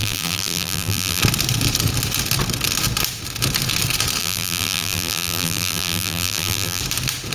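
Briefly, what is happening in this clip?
Wood logs burning in an open fireplace, crackling continuously with frequent sharper pops, over a low steady hum.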